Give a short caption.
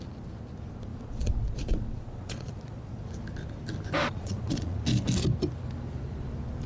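Fillet knife slicing through a yellowtail snapper and scraping on a plastic fish-cleaning table, in scattered short scrapes and clicks.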